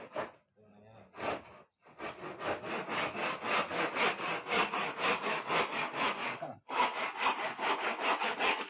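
Handsaw cutting through a bamboo pole in quick back-and-forth strokes, about three a second, with a brief pause about six and a half seconds in before the sawing resumes.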